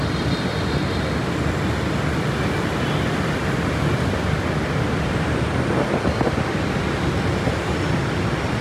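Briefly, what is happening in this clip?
Steady city traffic noise heard from a moving motorcycle: engines and tyre and road rumble, with a few faint, brief high tones now and then.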